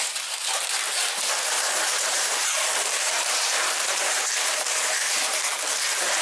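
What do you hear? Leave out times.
Inflated latex modelling balloons squeaking and rubbing against each other as they are twisted and wrapped into an ear twist.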